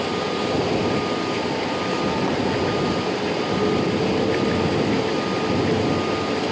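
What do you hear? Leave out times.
Steady airliner cabin noise as the jet taxis.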